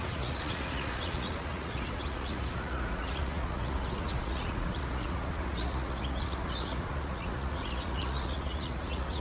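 Steady outdoor background noise with a low rumble, and small birds chirping here and there throughout, including a thin high chirp repeating about once a second.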